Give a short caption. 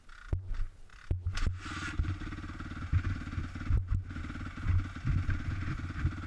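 2013 Suzuki RM-Z250 four-stroke single-cylinder motocross bike running at low revs.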